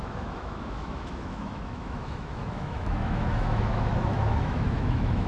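Low, rumbling outdoor noise, louder from about two and a half seconds in.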